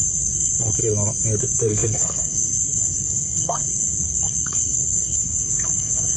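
Steady high chirring of night insects, crickets, with a fine even pulse. A man's low voice sounds briefly in the first two seconds and again near the end.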